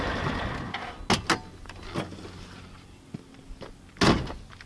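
Side-by-side UTV door: two sharp latch clicks, then the door slammed shut with a loud thunk about four seconds in.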